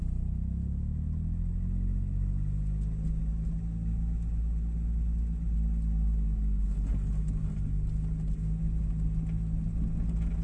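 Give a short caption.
Car engine and tyre rumble heard from inside the cabin while driving over brick-paved streets, the engine note rising and falling as the car speeds up and slows down.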